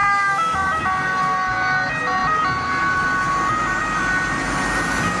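Italian ambulance's two-tone siren sounding on the move, its loud steady pitch stepping back and forth between a high and a low note, over road traffic noise.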